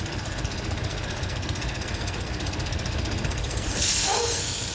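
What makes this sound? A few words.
truck engine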